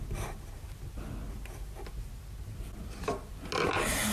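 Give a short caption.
Steel G-pen nib scratching faintly over drawing paper as ink lines are drawn, with occasional small clicks.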